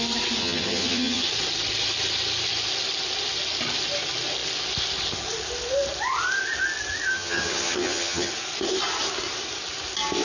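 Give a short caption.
Chopped tomatoes sizzling as they fry in oil in a metal pot, with a spoon stirring and scraping through them.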